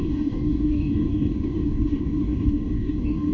small gulf, mariborski otok, river drava - glass bowls, eight gray two white swans approaching